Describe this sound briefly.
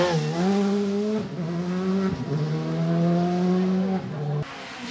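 Rally cars at full throttle on a tarmac stage: a rally car accelerates hard out of a bend, its engine note climbing and dropping through quick gear changes and throttle lifts, with tyre noise.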